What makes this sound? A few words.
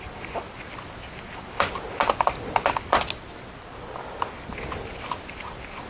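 laptop case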